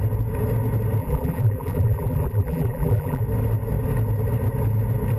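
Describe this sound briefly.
Wind and road vibration on a handlebar-mounted GoPro Hero 2 camera while a bicycle rides along a paved path: a loud, steady noise with no letup.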